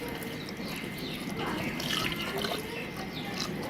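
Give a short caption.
Water poured from a steel tumbler into a clay cooking pot full of chicken and vegetables: a faint trickle and dripping splash as it runs in among the pieces.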